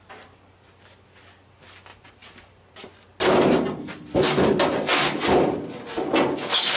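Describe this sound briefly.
Metal scraping and clanking as a part is pried loose inside a sheet-metal furnace cabinet: a few faint clicks.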